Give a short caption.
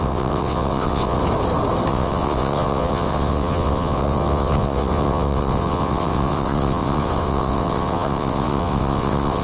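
Steady outdoor background hiss with a few faint, scattered clicks.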